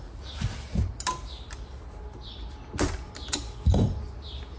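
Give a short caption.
Socket extension and screw clicking and knocking against a bronze raw-water pump housing as the last housing screw is backed out and pulled free. The clicks are scattered.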